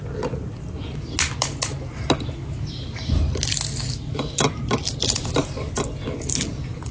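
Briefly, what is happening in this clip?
Food preparation by hand: irregular light clicks, taps and crinkling of utensils, dishes and food being handled, over a steady low background.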